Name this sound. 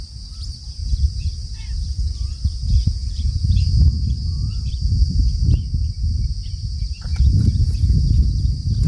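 wind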